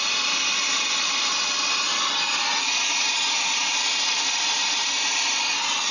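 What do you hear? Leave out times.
Steady hiss of an air-acetylene brazing torch burning, while a freshly brazed copper line-set joint on the air handler is cooled with a wet rag.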